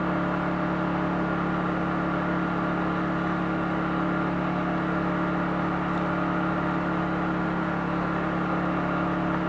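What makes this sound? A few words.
machine hum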